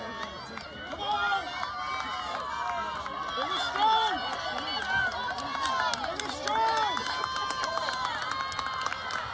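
Trackside spectators shouting and cheering a runner on, many voices overlapping, with the loudest yells about halfway through and again a few seconds later.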